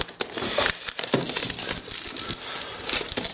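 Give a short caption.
Crinkling and rustling of a postal package's wrapping as it is handled, with many small clicks and taps.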